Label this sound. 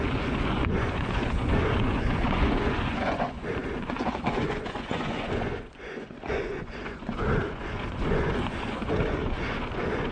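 mountain bike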